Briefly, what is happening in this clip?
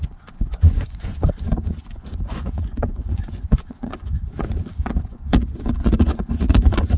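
Irregular clicks, knocks and rattles of a particle-board interior panel being pried off a 1982 VW Vanagon's sliding door, its clips popping out, over a low rumble of handling.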